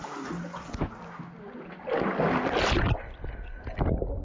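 Water splashing as a swimmer strokes ahead. About two seconds in comes a louder splash, and then the sound turns dull and low as the GoPro dips underwater.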